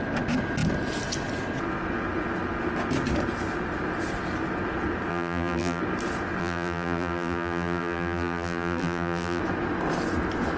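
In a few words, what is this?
wooden skewers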